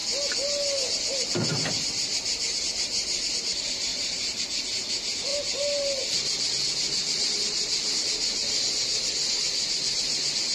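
A steady, high, fast-pulsing insect chorus in a sunny garden, with two short low bird calls, one near the start and one about six seconds in, and a single sharp knock about one and a half seconds in.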